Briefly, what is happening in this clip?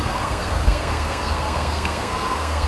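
Outdoor field ambience.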